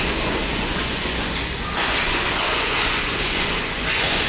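Ice hockey play on a rink: a steady arena hum, with sharp scrapes and clacks of skates and sticks on the ice about two seconds in, again half a second later, and once more near the end.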